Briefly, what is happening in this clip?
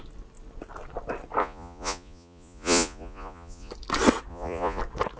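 Close-up mouth sounds of a person biting and chewing hand-held boiled lamb ribs: a constant run of wet chewing clicks.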